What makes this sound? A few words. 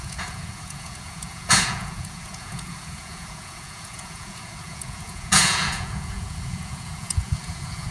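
rain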